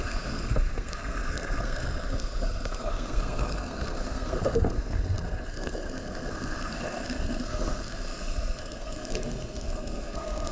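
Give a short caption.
Underwater sound of scuba divers breathing through their regulators, with bursts of exhaled bubbles rising past the camera, muffled through the waterproof camera housing.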